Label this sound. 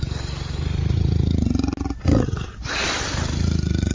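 leopard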